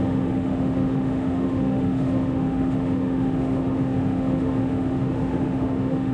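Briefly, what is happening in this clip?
Running noise inside a KiHa 127 series diesel railcar at a steady pace: a constant hum of the diesel engine and wheels on the rails, with one strong steady tone that holds the same pitch throughout.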